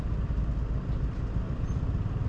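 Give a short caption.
Motorbike running steadily on the road, a continuous low rumble with no break.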